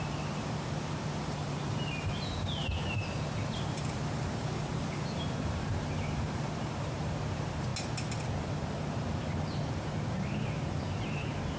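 Outdoor ambience with a steady low hum and faint chirps of small birds now and then. A couple of soft thumps come about two and a half seconds in, and two sharp clicks follow a little past the middle.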